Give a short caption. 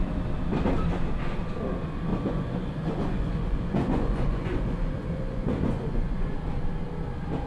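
Onboard running sound of a JR East 701 series electric train car (IGBT-VVVF inverter, MT65 AC traction motors) slowing down under its brakes: the motor and inverter whine falls steadily in pitch over a low rumble. The wheels click over rail joints.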